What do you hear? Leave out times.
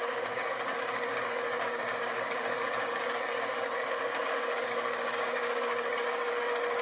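DoAll gear-drive-head drill press running steadily, drilling a hole through a cork-and-rubber machine pad, with a steady even hum.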